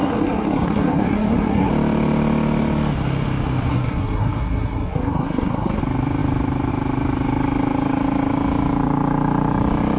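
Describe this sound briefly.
Dual-sport motorcycle engine running under way, its pitch climbing under throttle and dropping back several times as the rider shifts or eases off, over a steady rush of riding noise.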